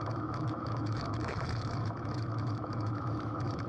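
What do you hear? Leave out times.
Steady rumble of road and wind noise on a bicycle-mounted camera, with a strong low drone.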